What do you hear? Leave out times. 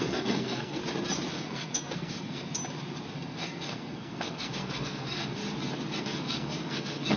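Isuzu NPR 350 4WD truck's diesel engine running steadily under way, with the cab and body rattling, knocking and squeaking over uneven track.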